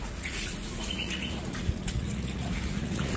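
Water from a garden hose running and splashing onto a python and wet brick paving, growing louder toward the end.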